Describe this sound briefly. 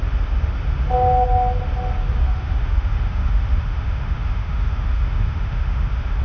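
Steady low rumble of background noise from an open microphone on a video call.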